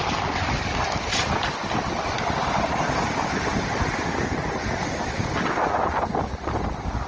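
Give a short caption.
Stormy sea surf breaking in repeated surges onto a pebble beach and washing back over the stones. Wind buffets the phone's microphone.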